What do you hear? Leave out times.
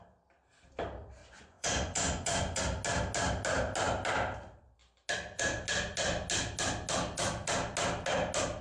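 Hammer driving nails into the wooden boards of a birdhouse roof: a few separate taps.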